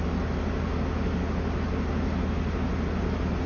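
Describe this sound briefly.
Steady, unchanging drone of a ship's machinery: a loud low hum with a few steady tones above it.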